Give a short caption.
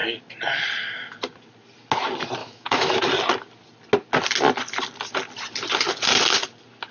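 Plastic shrink wrap being torn and crumpled off a sealed trading-card box in irregular rips and crinkles.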